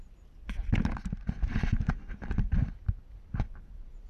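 Handling noise on a hand-held camera: a quick run of knocks and rubbing that starts just under a second in and lasts about three seconds.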